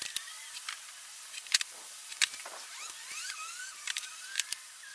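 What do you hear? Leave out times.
Sharpie marker squeaking on plywood in short gliding strokes, with scattered sharp taps and clicks from a metal ruler being handled on the board.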